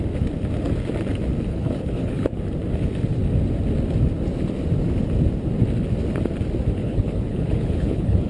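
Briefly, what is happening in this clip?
Bicycle ridden fast down a dirt singletrack: a steady low rumble of tyres on dirt and the bike rattling over the bumps, heard close up on the bike.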